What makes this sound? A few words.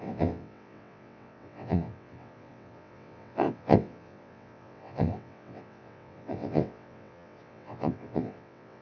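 embroidery needle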